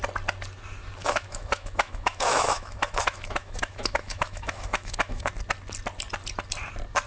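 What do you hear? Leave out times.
Close-miked wet chewing and slurping of enoki mushrooms and cabbage in chilli oil, a dense run of rapid mouth clicks and smacks.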